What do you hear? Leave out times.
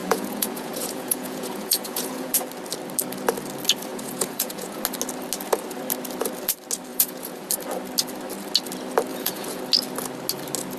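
Green foam slime stretched and squished by hand, crackling and popping in loud bursts.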